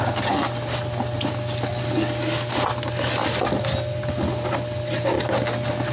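Cardboard box being handled: scattered taps, scrapes and rustles of cardboard as the carton and its flaps are moved and lifted, over a steady low hum.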